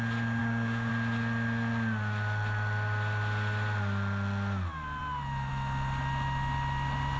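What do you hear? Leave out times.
Radio-controlled model airplane's motor and propeller running, heard from a camera on board.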